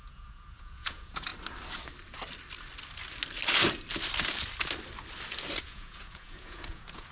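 Footsteps crunching over debris and rubble, with scattered cracks and crinkles and one louder crunch about three and a half seconds in.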